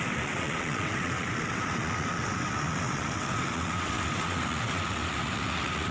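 Loud, steady rush of turbulent muddy water pouring over a concrete weir into a foaming torrent.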